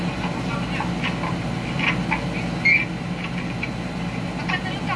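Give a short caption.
Film dialogue on an old, worn soundtrack, the voices unclear under a steady low hum and hiss.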